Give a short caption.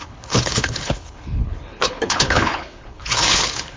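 Rubbish being rummaged through in a wheelie bin: plastic bags rustling, and aluminium cans and glass bottles knocking and clinking in many short, irregular clatters.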